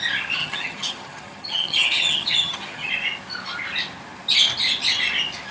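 A bird chirping in four short bursts of twittering, with pauses between them.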